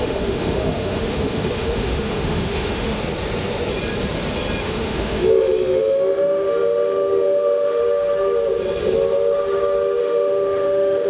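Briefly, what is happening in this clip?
Narrow-gauge train running.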